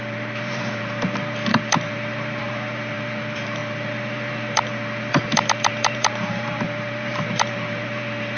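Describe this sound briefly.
Computer mouse buttons clicking: single sharp clicks at uneven intervals.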